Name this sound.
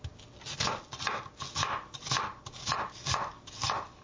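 knife chopping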